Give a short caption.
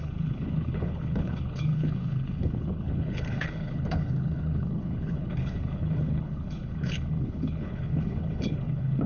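A boat's engine running steadily with a low hum, with scattered clicks and knocks on top.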